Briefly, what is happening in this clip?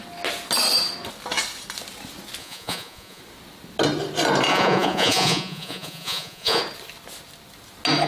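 Irregular metallic clanks, knocks and clinks from a sliding table saw's blade and arbor being handled during a blade change. Some strikes leave a brief ring.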